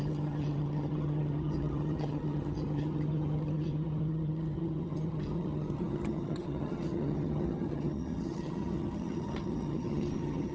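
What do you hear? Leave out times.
Cabin noise of a Boeing 737-900ER taxiing, heard from a seat over the wing: the steady rumble of its CFM56 jet engines at taxi power.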